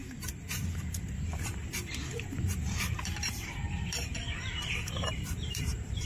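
Scattered light clicks, knocks and scrapes of hand work with kitchen utensils over a low background rumble, with birds chirping faintly near the end.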